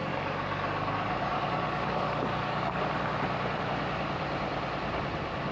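Truck driving along a paved road: steady engine and road noise with no change in speed.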